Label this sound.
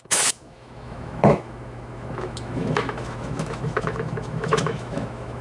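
air blow gun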